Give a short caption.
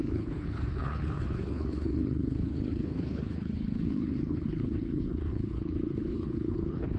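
Motorcycle engine running under way, its note drifting up and down with the throttle.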